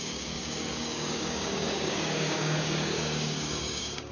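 LPG-and-oxygen torch flame hissing steadily, shut off about four seconds in.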